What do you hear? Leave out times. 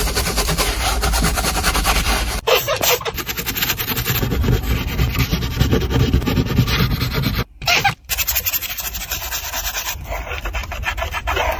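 Car interior being detailed: brushes and cloths scrubbing plastic trim and upholstery across a series of short cuts.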